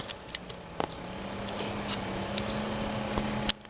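Water splashing and sloshing in a plastic bucket as a hand reaches in among live bass, with scattered small splashes; the noise cuts off suddenly near the end. A steady low hum runs underneath from about a second in.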